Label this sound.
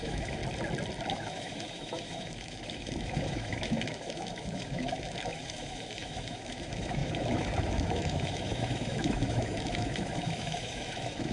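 underwater water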